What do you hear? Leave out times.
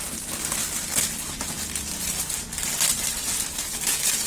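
Plastic packaging around a pair of new boots crinkling and rustling as it is handled and pulled open, in irregular bursts with short pauses and a few sharp snaps.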